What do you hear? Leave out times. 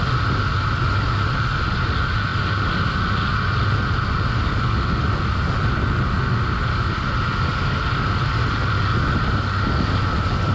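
Zip-line trolley running fast along its steel cable: a steady whine from the pulley wheels over heavy wind rumble on the microphone.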